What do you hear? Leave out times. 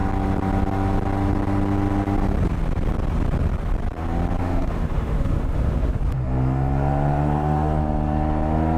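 Yamaha TMAX maxi-scooter's parallel-twin engine running on the move, its pitch climbing slowly under throttle and falling away each time the throttle is eased, several times over, with wind rumble underneath.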